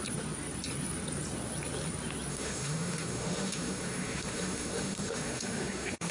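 Eating sounds: crispy fried chicken being chewed, with scattered sharp crunches and lip smacks.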